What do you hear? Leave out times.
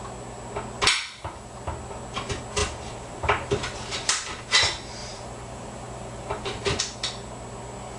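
Kitchen knife slicing a firm vegetable on a cutting board: irregular short knocks of the blade meeting the board, a dozen or so spread unevenly, over a low steady hum.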